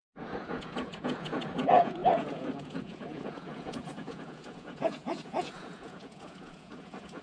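A hunting dog panting. The sound drops out for a moment just under half a second in.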